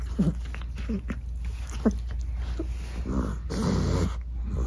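A cat making several short, low cries in the first three seconds while convulsing after an epileptic seizure. About three seconds in there is a rustling sound, over a steady low hum.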